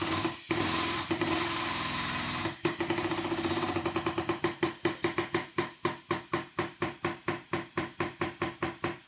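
The pull on a frame-bench dent-pulling chain and hydraulic ram being released: a sharp knock at the start, a steady rushing sound for about three seconds, then a long run of even mechanical clicks, about three or four a second, slowly spacing out.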